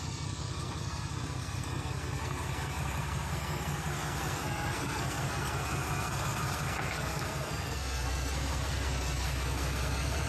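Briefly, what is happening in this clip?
An engine idling with a steady low throb, growing steadily louder as it comes closer.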